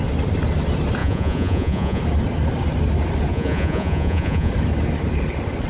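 Steady low rumble of a ro-ro car ferry's engines, heard from its open upper deck.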